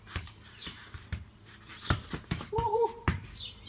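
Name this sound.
bird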